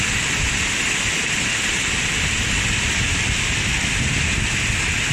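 Stormwater runoff from the heavy rain rushing and splashing over rocks and rubble in a shallow stream across the beach, a steady, even rush of water.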